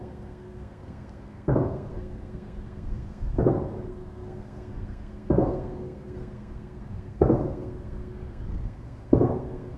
pounding from Portland
recorded from across the harbour